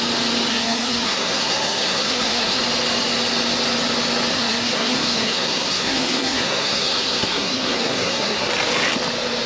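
Steady mechanical drone of a large delivery truck running close by: a constant hum under a broad hiss.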